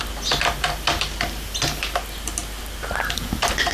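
Computer keyboard typing: a quick, irregular scatter of light key clicks.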